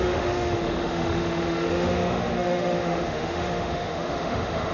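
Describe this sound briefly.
The small electric motor and propeller of a foam RC airplane buzzing in flight, with a high thin whine that rises and falls as the throttle changes, over a lower wavering hum.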